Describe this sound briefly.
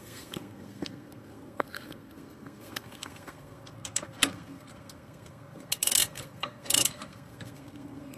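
Socket ratchet clicking as rear brake caliper bolts are run back in, with scattered single metal clicks and taps of tools.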